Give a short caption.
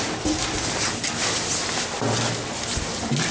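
Footsteps climbing steel stairs.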